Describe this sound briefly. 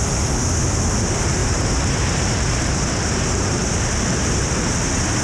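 Loud, steady wind roar from the rushing airflow over a camera in wingsuit freefall.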